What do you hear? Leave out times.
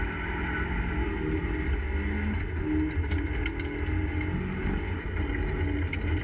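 Mitsubishi Lancer Evolution IV's turbocharged four-cylinder engine, heard from inside the cabin, pulling hard with the revs climbing and dropping again and again through gear changes and corners, over constant road and drivetrain noise with occasional sharp clicks.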